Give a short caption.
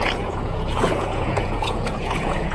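A motorboat's engine runs in a steady low hum close by. Water rushes in its wake, broken by irregular splashes from kayak paddle strokes.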